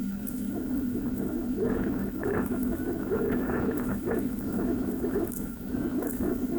Latvia, Naujene, watchrower's grounding cable
contact microphones on watchtower's grounding cable...some hum, some wind and radio (again)
13 October 2012, 15:10